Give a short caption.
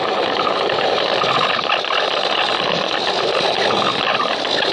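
Plarail battery-powered toy train running on plastic track: its small motor and gearbox whir steadily under a constant fine rattle and clatter of wheels and train body on the track.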